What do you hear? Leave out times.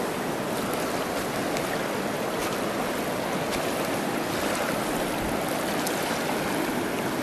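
Fast-flowing mountain river rushing steadily, a constant even roar of water.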